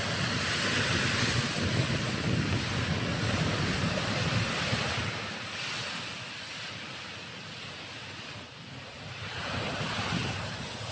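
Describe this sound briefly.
Ocean surf washing and surging, with wind rushing over the microphone.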